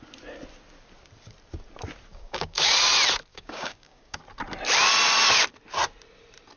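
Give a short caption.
Cordless drill-driver fastening the rear cover back onto a Bosch alternator.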